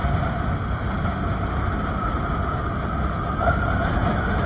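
Motorcycle riding along a paved road: a steady rush of engine and wind noise, with no clear changes in speed.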